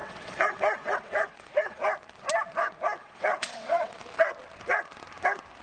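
Black German Shepherd barking fast and repeatedly at a protection-training helper, about two to three barks a second as it lunges on the leash. Two sharp cracks about a second apart come near the middle.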